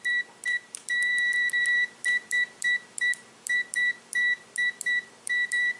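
Continuity beeper of an Aneng AN-888S bench multimeter: a string of short, high beeps at irregular spacing, one held for about a second, sounding the instant the test probes make contact. The beep answers contact quickly, the sign of a fast continuity test.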